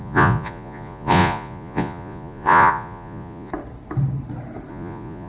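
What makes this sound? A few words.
fork on pie tin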